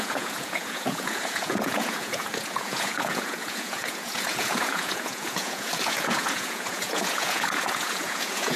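Small lake waves lapping and splashing in the shallows, with soft irregular splashes about once a second.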